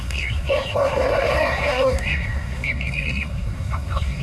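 A young rooster crows once, starting just under a second in and lasting about a second and a half, over many short, high, falling chirps from other chickens in the pens.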